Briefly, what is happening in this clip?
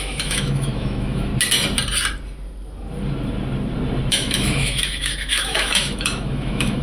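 Kitchen utensils and metal pots clinking and clattering in several short bursts, over a steady low hum.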